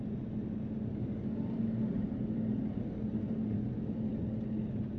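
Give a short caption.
Bobcat E42 mini excavator's diesel engine running steadily with an even hum, heard from inside the operator's cab.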